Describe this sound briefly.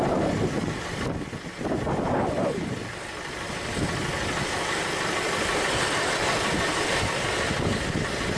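Heavy truck's diesel engine running steadily under a slow haul.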